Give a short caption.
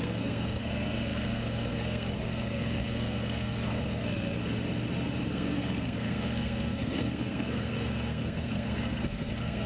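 Off-road rock crawler engine running steadily at low revs, a constant low drone with small shifts in pitch as the vehicle crawls over rocks.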